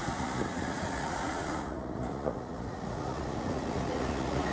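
WDM-class diesel locomotive passing close by, its engine running and its wheels running over the rails. A sharp hiss sits on top for about the first two seconds.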